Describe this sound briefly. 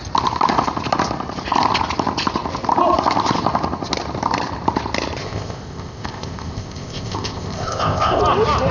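One-wall handball rally: an irregular run of sharp slaps as the small rubber ball is struck by hand and hits the concrete wall, with players' footsteps on the court.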